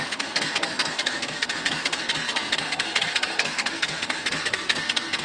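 Home-built single-cylinder steam engine (3-inch bore, 3-inch stroke) running steadily, belt-driving an alternator. It gives a rapid, even beat with a steady hiss of steam over it.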